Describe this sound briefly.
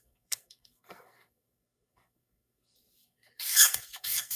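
A drawing tool scribbling on paper.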